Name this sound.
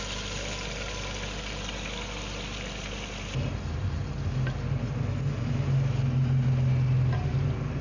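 frying food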